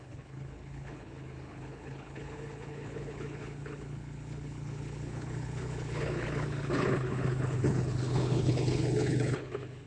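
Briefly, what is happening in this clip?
A 2004 Suzuki Eiger 400 ATV's single-cylinder engine runs under load as it pushes snow with a front plow blade. It grows louder as the machine nears.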